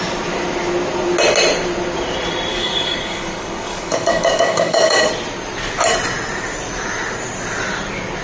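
Kitchen utensils knocking and clinking against a bowl or dish: two knocks, then a quick run of about half a dozen taps, then one more knock.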